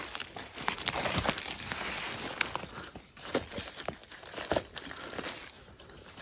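Dry forest litter rustling and crackling, with scattered sharp snaps of twigs and leaves.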